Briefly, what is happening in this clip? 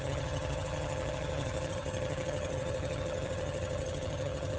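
Briggs & Stratton Vanguard 37 hp EFI V-twin on a zero-turn mower running steadily just after its high-pressure fuel pump was replaced.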